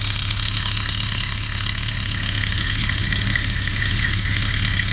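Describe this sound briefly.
A 1957 Chevrolet's engine idling steadily as the car backs down the car-carrier ramps.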